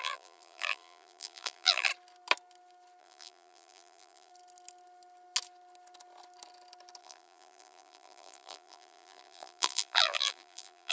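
Rubber fuel hoses squeaking in short bursts as they are worked onto carburetor fittings, with a few sharp metallic clicks of hose clamps and tools. A steady hum runs underneath.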